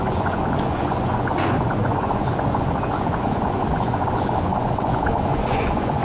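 Aqua regia gold solution bubbling steadily in a glass bowl heated in a sand bath on a hot plate: a dense stream of small bubble pops. There is one brief click about one and a half seconds in.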